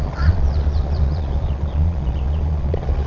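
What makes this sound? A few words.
bird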